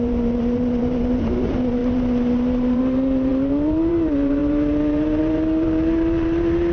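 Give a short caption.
2024 Kawasaki Ninja ZX-4RR's 400 cc inline-four engine running at high revs through an Austin Racing aftermarket muffler, heard from the rider's seat.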